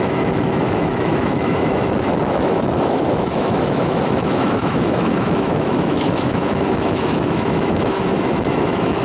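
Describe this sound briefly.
A military vehicle running at road speed, heard from on board: steady engine drone and road rumble with wind buffeting the microphone.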